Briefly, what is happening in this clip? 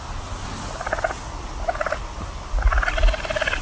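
Young raccoon chittering: four short trilled calls.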